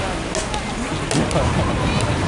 C. Prta del Mar, 2A, 29780 Nerja, Málaga, Espagne - Nerja - Espagne - Jeu de plage - Ambiance
Nerja - Espagne
Jeu de plage - Ambiance
ZOOM H6
Málaga, Andalucía, España, 11 August 2015